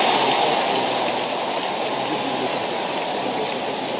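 Large crowd applauding, the applause slowly dying down.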